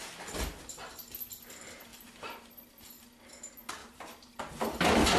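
Puppy searching on a concrete floor: scattered soft scuffs, knocks and sniffing noises, with one louder rustle lasting under a second near the end.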